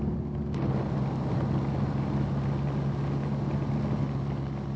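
BMW R nineT's air/oil-cooled boxer twin cruising at a steady 50 mph, its engine note holding an even pitch under rushing wind noise on the microphone.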